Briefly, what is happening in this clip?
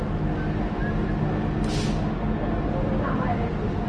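Steady low hum of trains standing at a railway platform.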